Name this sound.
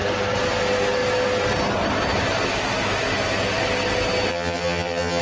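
vacuum cleaner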